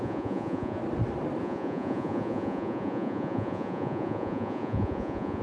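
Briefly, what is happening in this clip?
Felt duster rubbing across a chalkboard, a steady scrubbing swish.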